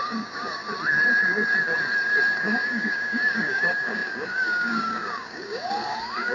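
AM radio whistle over static, a single wavering tone bent by a hand at the set. It climbs in steps, holds high for a few seconds, slides down, then swoops back up and wobbles up and down.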